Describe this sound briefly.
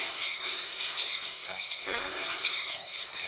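Birds calling outdoors: many quick, high chirping notes in a continuous chatter.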